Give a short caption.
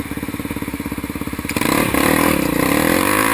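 Honda XR250 Tornado's single-cylinder four-stroke engine idling steadily while stopped.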